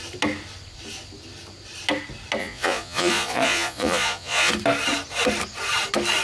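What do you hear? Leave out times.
Hand tools working wood, stroke by stroke. First comes a quick run of scraping strokes.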